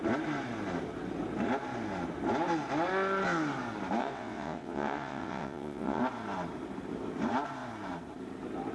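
Formula 3 race car's four-cylinder engine held stationary and blipped over and over, the revs rising and falling roughly every three-quarters of a second, with one longer, higher rev about three seconds in: the driver keeping the engine on the boil while waiting to launch.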